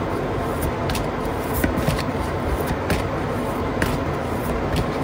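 A deck of divination cards being handled and shuffled by hand: a few light, sharp card clicks scattered over faint hiss.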